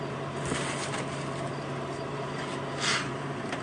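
A steady low hum with faint rustling and a few light clicks, and a short burst of hissing noise about three seconds in.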